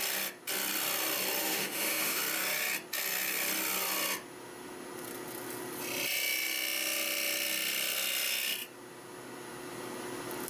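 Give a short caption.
A carbide-tipped Mate tool cutting into ash end grain on a running wood lathe, with a rough shearing noise as it undercuts.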